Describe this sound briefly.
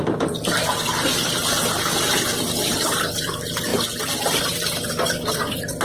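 Water running from a tap into a sink, starting and stopping.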